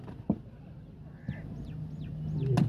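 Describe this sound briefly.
Butcher's cleaver chopping through a goat's head on a wooden log block: about six sharp, irregularly spaced chops.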